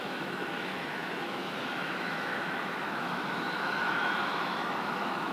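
Airliner engines running: a steady rush with a high whine that fades and swells again about three and a half seconds in.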